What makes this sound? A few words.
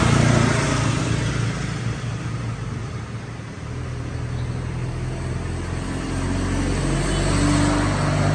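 road traffic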